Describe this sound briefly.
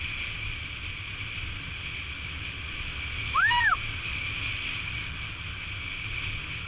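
Wind rushing over a helmet camera's microphone as a Ghost ASX 4900 mountain bike rolls fast down a rough dirt track, with steady tyre noise.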